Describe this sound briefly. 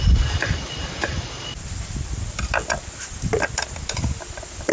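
Small kitchen knife slicing shallots on a wooden cutting board.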